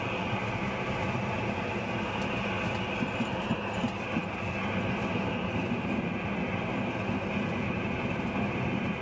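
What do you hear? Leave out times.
Cessna 172's single piston engine and propeller running steadily, heard inside the cockpit, with air and wheel rush as the plane rolls down the runway after landing.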